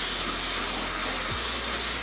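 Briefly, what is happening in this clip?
Handheld sandblasting gun blasting an intake manifold: a loud, steady hiss of compressed air and abrasive that starts abruptly.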